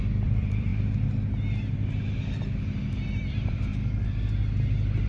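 Outdoor ambience while walking: a steady low hum with light, irregular footstep clicks and a few faint, short chirps about one and a half and three seconds in.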